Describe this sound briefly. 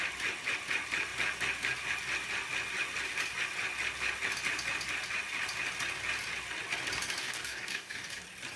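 Homemade bicycle magnet-engine mechanism: aluminium swing arms with stacks of neodymium magnets working around the rear wheel and chain sprocket. First come scattered metallic clicks and knocks.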